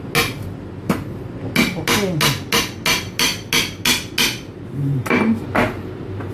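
Knife point jabbed repeatedly into the sealed metal lid of a tin-can coin bank to pierce it open: sharp metallic knocks, a few spaced strikes, then a fast run of about ten in the middle, and two more near the end.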